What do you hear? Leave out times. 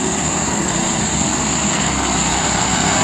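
A minibus engine climbs in pitch as the bus pulls away.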